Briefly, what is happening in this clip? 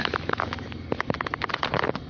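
Metal fork and chopsticks clicking and scraping against a ceramic bowl as instant noodles in broth are stirred.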